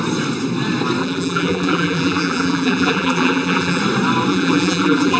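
Crowd babble: many people talking at once, a steady mixed chatter with no single voice standing out.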